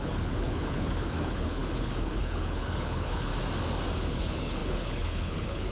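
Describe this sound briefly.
Freight train of autorack cars rolling past: a loud, steady rumble of steel wheels on the rails.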